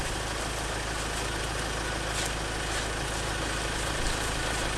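Ford Ranger pickup's engine idling steadily, with a short thump about four seconds in.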